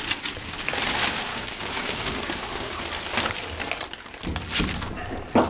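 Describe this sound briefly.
Plastic motor-oil bottles being handled and pushed in between a tire's beads: irregular knocks, clatters and scraping of plastic against rubber, mixed with rustling.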